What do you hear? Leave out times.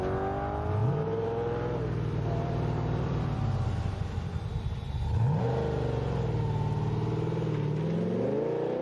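Ultima GTR supercar engine accelerating hard several times, the revs climbing and dropping back at each gear change as the car drives past and away.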